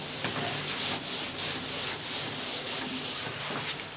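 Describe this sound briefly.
Whiteboard eraser rubbing across a whiteboard in repeated faint wiping strokes, clearing off written working.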